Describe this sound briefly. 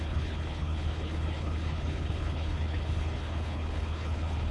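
Single-engine light airplane's piston engine and propeller droning steadily in cruise, heard from inside the cockpit.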